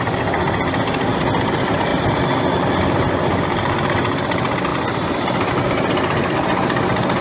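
Helicopter hovering overhead, its four-bladed main rotor beating in a steady, even rhythm over the drone of its engine.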